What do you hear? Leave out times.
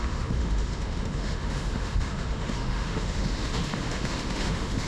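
Steady outdoor background rumble and hiss.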